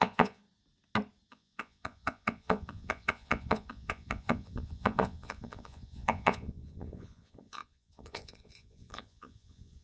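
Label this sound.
mallet and chisel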